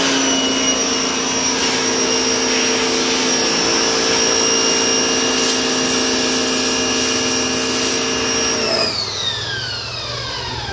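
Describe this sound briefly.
Electric jet wash (pressure washer) motor running with a steady whine.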